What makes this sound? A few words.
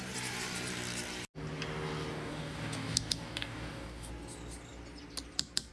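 hammer and nails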